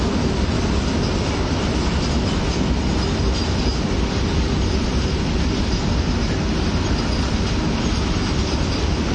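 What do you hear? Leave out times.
Double-rake goods train of loaded open wagons rolling past at steady speed: a continuous rumble and rattle of wagon wheels on the rails, even throughout.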